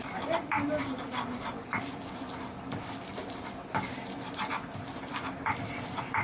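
Spices and garlic being ground by hand on a flat stone grinding slab: a steady rubbing scrape broken by several sharp knocks, roughly one a second.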